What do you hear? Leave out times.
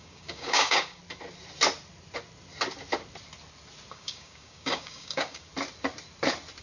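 Irregular plastic clicks and knocks from an Epson L210 inkjet printer's rear paper-feed support and casing being handled and snapped into place.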